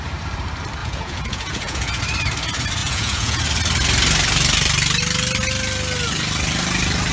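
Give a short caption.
Boat engine running steadily: a continuous low drone of a small motor boat under way.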